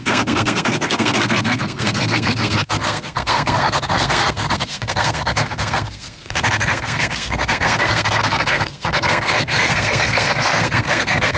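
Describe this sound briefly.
Pencil lead scratching and rubbing on paper in quick, uneven shading strokes, faint and close, with a couple of brief pauses late on.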